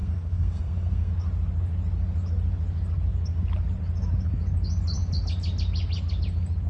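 A small songbird sings a quick trill of about eight short high notes just past the middle, with a few faint scattered chirps, over a steady low rumble.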